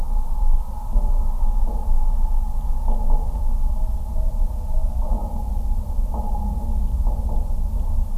Daugavpils, Latvia, pedestrians bridge
new LOM geophone on pedestrians bridge over railway lines